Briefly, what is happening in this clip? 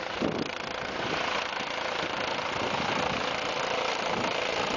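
Police helicopter flying in from a distance and coming overhead.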